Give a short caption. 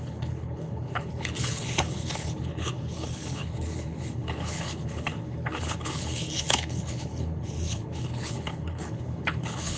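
Paper and cardboard album packaging being handled by hand.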